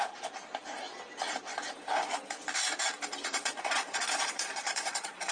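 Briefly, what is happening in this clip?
Handling noise of an angle grinder being fitted into a slidable cut-off stand.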